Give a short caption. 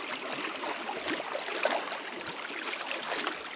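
Small waves lapping and splashing against the rocks of the shoreline: a steady wash with many small splashes and clicks, and a few dull low thumps now and then.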